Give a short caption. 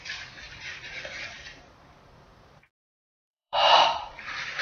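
Paper tissue rustling and rubbing as a CD is wiped dry, in several bouts.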